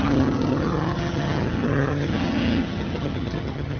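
Sand rail engine heard from on board, revving up and down as the throttle changes, its pitch falling, then climbing, then easing off about three seconds in.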